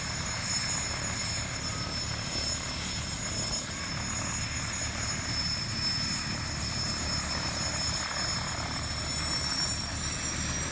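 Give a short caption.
Bell 214B helicopter running on the ground.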